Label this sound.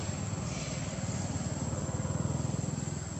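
engine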